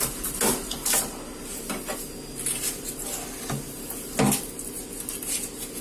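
Knife and a whole snook knocking against a stainless steel sink as the fins are cut off: a few sharp clanks and knocks, the loudest two just under half a second in and past the middle, over a low steady hum.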